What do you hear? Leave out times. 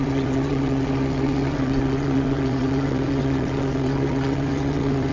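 Aquarium air pump and bubbler running: a steady hum with the gurgle of bubbling water.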